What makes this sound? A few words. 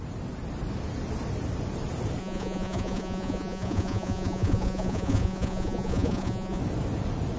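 ocean surf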